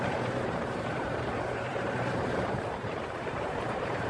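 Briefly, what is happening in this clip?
Kawasaki Rouser 135LS single-cylinder engine running while the bike is ridden.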